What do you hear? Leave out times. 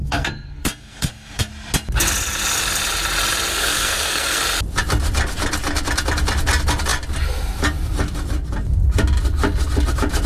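Hammer blows ringing on a steel exhaust pipe, meant to drive a seized mid pipe off its joint where a crush-type clamp has formed it onto the pipe.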